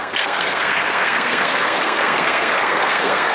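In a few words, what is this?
audience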